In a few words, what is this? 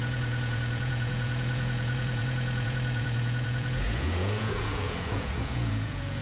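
car engine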